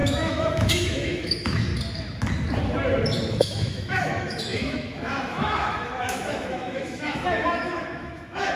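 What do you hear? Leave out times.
A basketball being dribbled and bounced on a hardwood gym floor during a pickup game, each bounce echoing in the large hall, with players' voices and calls throughout.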